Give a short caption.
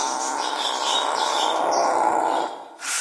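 Sunda leopard cat growling in two long rasping stretches.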